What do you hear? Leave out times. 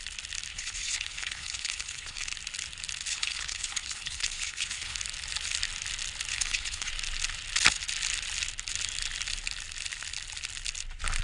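Skis running through deep powder snow with a steady hiss, mixed with wind rumble on the microphone. A few sharp knocks break in.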